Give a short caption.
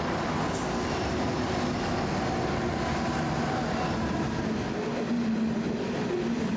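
Train running along the rails, loud and steady.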